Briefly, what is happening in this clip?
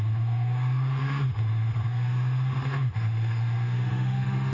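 Suzuki SV650's V-twin engine under load, heard from on the bike.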